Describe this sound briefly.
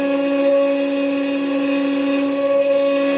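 The 800 W spindle of a mini four-axis CNC router running with a steady whine as its engraving bit cuts into an aluminium cylinder turning on the rotary axis, with a hiss of cutting over the whine.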